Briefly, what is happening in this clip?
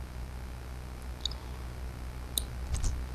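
A few faint computer mouse clicks, spaced out, ending in a quick double click, over a faint steady low hum.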